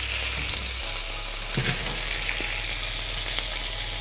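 Salmon fillets sizzling steadily in hot olive oil in a frying pan while being turned over with a metal spoon, the skin side seared to a crisp crust, with a short louder sound about two seconds in.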